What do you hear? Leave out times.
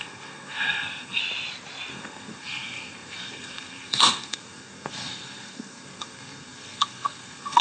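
A few sharp clicks and taps of small makeup items being handled on a hard countertop.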